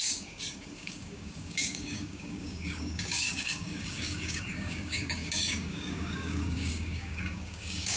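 A flat metal spatula scraping and clinking against a round crepe griddle as a filled jianbing-style crepe is folded and cut, a few sharp strokes standing out, over a steady low hum.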